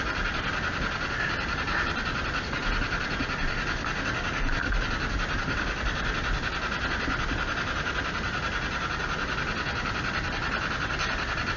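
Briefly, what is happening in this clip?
Steady hiss of radio static from a small handheld radio, sounding thin and narrow.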